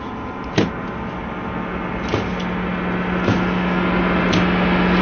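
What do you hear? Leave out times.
Seven sharp strikes of a beating at uneven intervals, the first three loudest, over a noisy drone that swells steadily louder.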